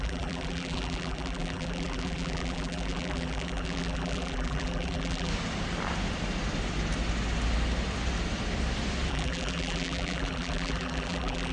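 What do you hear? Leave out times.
Distant diesel shunting locomotive running with a steady low engine hum and rumble as it hauls a tank wagon slowly along the track.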